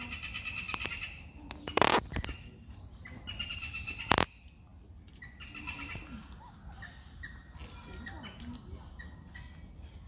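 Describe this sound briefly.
Repeated short, high chirping calls.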